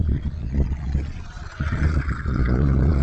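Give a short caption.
Wind buffeting the microphone: a loud, uneven low rumble throughout.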